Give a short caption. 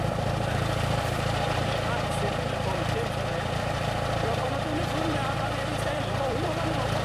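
Vintage tractor engine running steadily under load while it pulls a plough.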